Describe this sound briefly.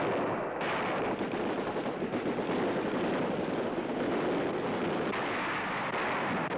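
Ship's deck guns firing in a heavy, continuous barrage, with shells bursting around a surfaced German U-boat at sea.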